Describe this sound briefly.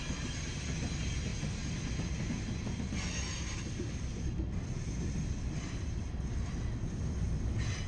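Double-stack intermodal well cars rolling past close by: a steady heavy rumble of steel wheels on rail, with high squealing from wheel-to-rail friction that rises and fades.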